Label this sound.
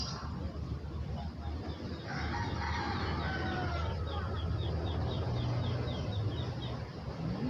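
rooster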